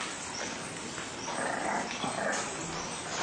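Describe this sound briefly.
English bulldog puppies playing.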